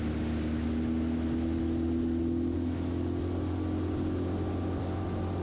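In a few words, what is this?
outboard motor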